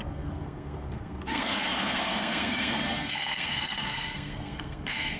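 Compressed CO2 left in an airsoft lever-action rifle's cartridges escaping with a loud hiss as the cartridge cap is unscrewed. The hiss starts suddenly about a second in and fades over the next two seconds or so. A second short hiss comes near the end.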